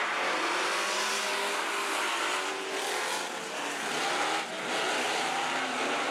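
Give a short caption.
A pack of dirt-track race trucks racing, with several engines revving at once and their pitches rising and falling as the trucks drive through the turns and down the straights.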